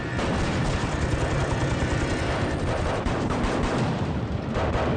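Heavy gunfire: rapid, overlapping shots with machine-gun fire, going on without a break.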